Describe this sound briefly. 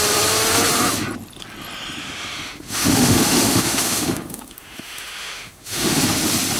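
A person blowing hard by mouth onto lump charcoal in a grill to get it burning.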